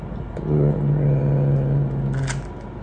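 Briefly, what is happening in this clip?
Plastic 4x4 speed cube being turned, its layers clicking and clacking now and then.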